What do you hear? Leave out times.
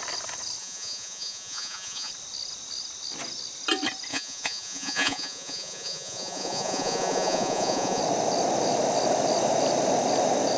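Crickets chirping in a steady, even, rapid rhythm.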